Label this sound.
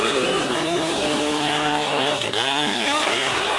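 car engine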